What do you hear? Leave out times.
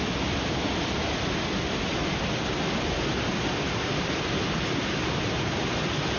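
Steady rush of whitewater from a waterfall spilling over rock ledges, close by and unbroken.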